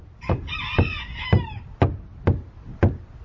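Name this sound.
door kicks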